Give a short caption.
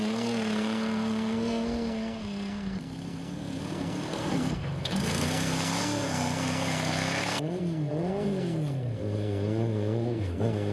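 Engines of off-road buggies and a race pickup revving and accelerating over a dirt course, pitch repeatedly climbing and dropping as they speed past. The sound changes abruptly several times between shots.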